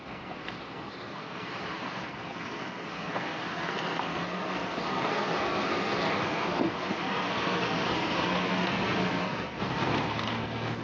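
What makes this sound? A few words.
car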